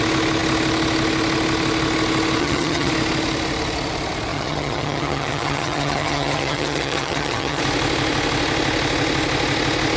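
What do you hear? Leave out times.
Scania R 450 truck's 13-litre inline-six diesel idling steadily.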